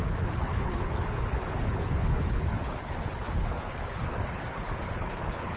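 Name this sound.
insect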